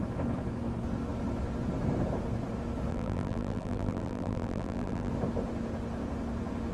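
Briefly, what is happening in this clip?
Hankyu 3300 series resistance-control electric train running at speed, heard from inside the car. There is a steady rumble of the running gear with a constant hum, and a few short louder knocks along the way.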